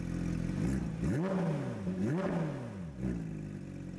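Sports car engine idling, then revved twice with quick throttle blips, the pitch rising and falling each time before it settles back to a steady idle.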